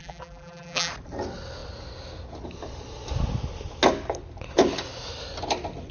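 Hand work on trailer-light wiring: a sharp click at the start and another about a second in as vice grips clamp diodes onto spade connectors, then a dull thud and two louder knocks with scattered small clicks as a diode unit is handled.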